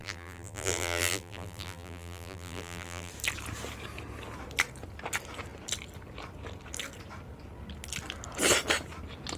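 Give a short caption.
Close-miked chewing and wet mouth sounds of someone eating boiled eggs dipped in spicy egg curry by hand. Many brief clicks.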